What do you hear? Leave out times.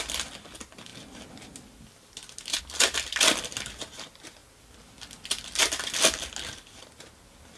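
Plastic trading-card pack wrappers being torn open and crinkled by hand.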